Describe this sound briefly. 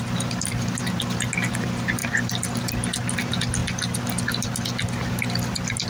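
A cat eating turkey paté from a glass plate: an irregular run of small clicks and smacks from chewing and licking, continuing throughout.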